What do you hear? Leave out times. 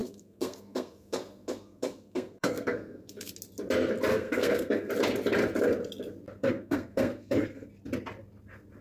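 Plastic piping bag crinkling and rustling as it is handled and filled with batter.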